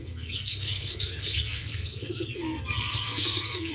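American Fantail pigeons cooing: short, low warbling coos repeated about four times, with higher chirps throughout and a steady low hum underneath.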